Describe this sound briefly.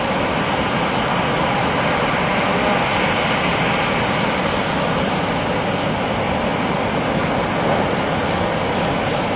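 Airbus A350's Rolls-Royce Trent XWB turbofan engines at low taxi power: a steady, even jet rush with a faint high whine.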